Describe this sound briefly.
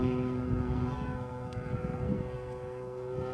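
Radio-controlled Edge 540 aerobatic model plane's engine and propeller running in flight, a steady buzzing note that swells and fades as the plane moves about the sky.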